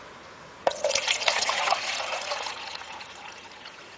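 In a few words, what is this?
pouring water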